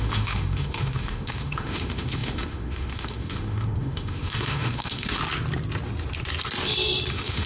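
Crinkling, tearing handling noise with scattered sharp clicks and knocks as a motorcycle part is worked loose by hand and checked for tape or screws behind it.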